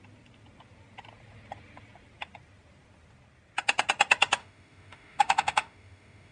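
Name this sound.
clicking mechanism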